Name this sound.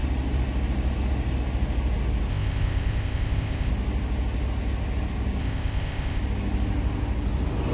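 truck engine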